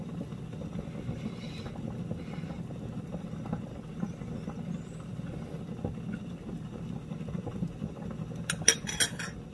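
A metal spoon and a vented stainless-steel pot lid being handled: a quick run of metallic clinks, then the lid set back down on the cooking pot with a couple of clanks, over a steady low hum.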